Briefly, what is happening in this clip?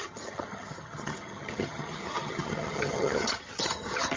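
Skateboard wheels rolling on a smooth concrete skatepark surface, with a few light clacks.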